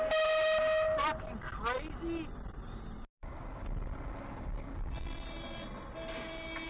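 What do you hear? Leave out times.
Car horn sounding over dashcam road rumble.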